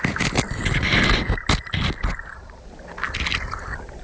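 Garden stream water heard through a submerged camera: muffled sloshing and gurgling over a constant low rumble, with many small clicks and knocks throughout.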